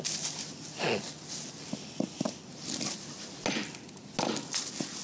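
Claw hammer striking a chunk of brick on a wooden board to break it up: a few light knocks, then two sharp, loud blows close together late on, one with a brief metallic ring.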